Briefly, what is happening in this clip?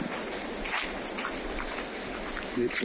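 A steady, high-pitched chorus of insects chirring in coastal scrub, with scattered light clicks over it.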